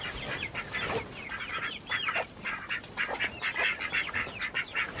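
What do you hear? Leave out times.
A flock of backyard chickens and ducks calling together, a busy stream of rapid chattering calls and quacks.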